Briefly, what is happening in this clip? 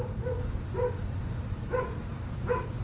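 A dog barking.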